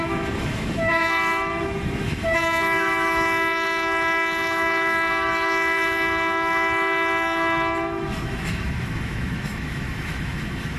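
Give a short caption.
GRU 20 diesel-electric locomotive's horn sounding: a long blast, a couple of short ones.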